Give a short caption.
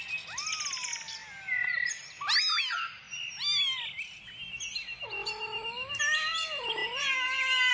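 Small birds chirping and whistling almost without pause.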